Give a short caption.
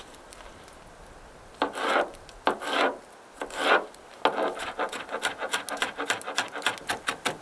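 Knife chopping a red jalapeño pepper on a thin plastic cutting board: a few slower slicing strokes.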